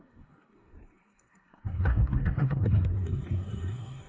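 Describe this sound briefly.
Scuba diver breathing through a regulator underwater.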